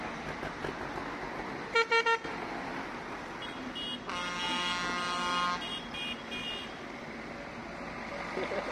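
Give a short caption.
Tractor horns honking.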